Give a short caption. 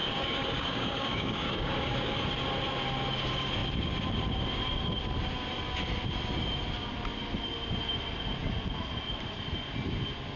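Metra commuter train of bilevel gallery cars rolling past on the rails, a low rumble with knocks under a steady high-pitched whine from the wheels.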